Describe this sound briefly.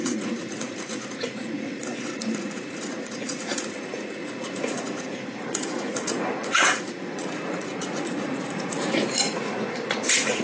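Light metallic clinking of parts being handled at a truck wheel hub, with one sharp clink.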